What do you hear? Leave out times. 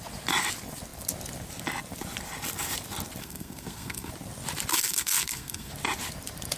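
Woodland with a campfire crackling in sparse clicks and a bird calling in short repeated chirps.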